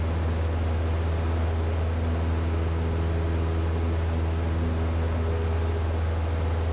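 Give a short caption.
Cessna 172's piston engine and propeller running steadily in flight, heard from inside the cabin as an even, loud drone with a strong low hum.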